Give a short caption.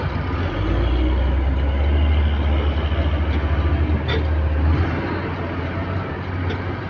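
Komatsu D65E crawler bulldozer's diesel engine running as the machine moves.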